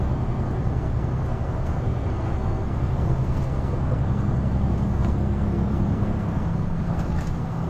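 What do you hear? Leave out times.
Scania N94UB bus's diesel engine and driveline heard from inside the saloon, running under way with a steady low drone.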